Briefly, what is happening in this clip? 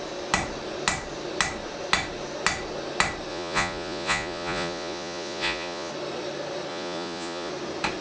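Hand hammer striking red-hot steel on an anvil while a drawknife blade is forged.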